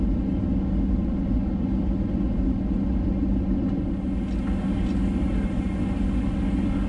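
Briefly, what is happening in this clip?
Steady airliner cabin noise: the drone of the jet engines and rushing air, with a constant low hum, heard from inside the cabin as the plane descends.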